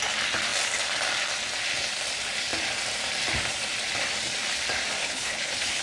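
Tempering sizzling in hot oil in a stainless-steel kadai: mustard seeds, urad dal, dried red chillies and freshly added curry leaves frying with a steady crackling hiss. A metal ladle stirs through it with a few faint scrapes against the pan.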